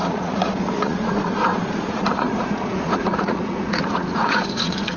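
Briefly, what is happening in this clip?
Slatted roll-up camping table top clattering and scraping as it is unrolled and laid onto its folding frame, in irregular clicks and rattles. A steady low hum runs underneath.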